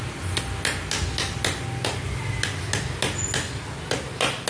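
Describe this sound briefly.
Hammer striking a steel hand grommet setter, clamping a metal grommet into a tarp sheet over a wooden block.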